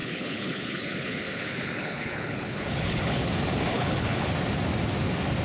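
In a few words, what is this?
wind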